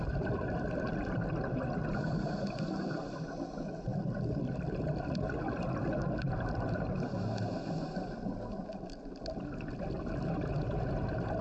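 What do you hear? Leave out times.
Scuba diver breathing underwater through a regulator.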